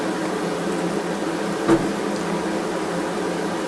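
Steady low room hum with a light hiss, and one brief soft knock about two seconds in.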